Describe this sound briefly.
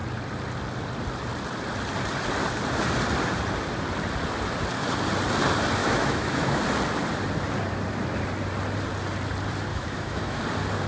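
Small waves washing and splashing against rocks.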